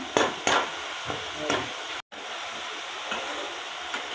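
Masala gravy hissing steadily as it cooks in a steel kadai on a gas stove, with three sharp metal clinks of utensils against the pan in the first second.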